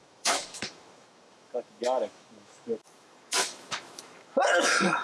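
Two compound bow shots, each a sharp crack about three seconds apart, and each followed a fraction of a second later by a fainter crack that is most likely the arrow striking a target.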